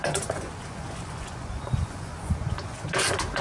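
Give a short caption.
Hand ratchet clicking and clinking as the bolts holding a concrete counterweight on a washing machine's outer tub are undone.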